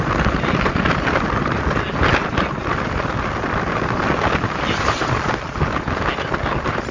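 Wind buffeting the microphone in the open bed of a moving pickup truck, with the rumble of the truck and road underneath. The noise is loud and steady, with gusty swells.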